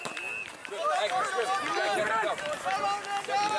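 Voices shouting across a soccer field during play, with calls from players and the touchline that are too distant to make out.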